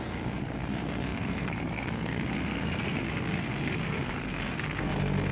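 Steady drone of aircraft engines. Near the end a deeper, lower engine hum joins in.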